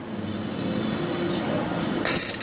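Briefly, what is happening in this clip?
Stick welding with a coated electrode.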